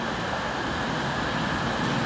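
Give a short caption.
A CrossCountry Voyager diesel multiple unit runs slowly into the platform.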